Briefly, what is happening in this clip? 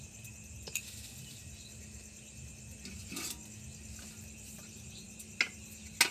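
Crickets chirping steadily with a low hum underneath, and scattered sharp clicks and clinks of metal kitchenware around an iron kadai of heating mustard oil.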